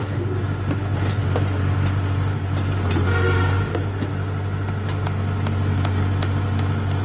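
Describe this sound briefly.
Komatsu PC60 hydraulic excavator's diesel engine running steadily while it works.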